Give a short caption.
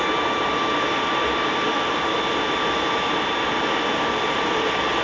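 Jet aircraft engines running steadily nearby: a loud hiss with a high turbine whine.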